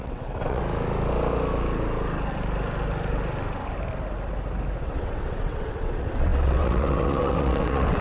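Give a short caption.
Scooter engine and road noise with wind on the rider's microphone while riding.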